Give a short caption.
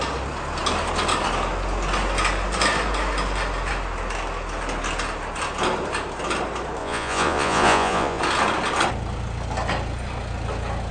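Engine of an Isuzu NPR HD stake-bed truck running as the truck drives up through snow.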